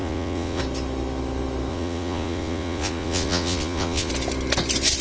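A steel tape measure being stretched and handled, its blade clicking and rattling in a quick run over the last two seconds or so. Under it runs a steady low mechanical hum.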